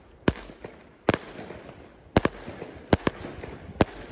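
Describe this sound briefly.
A WATT Deep Pulse 30-shot, 25 mm consumer firework battery firing.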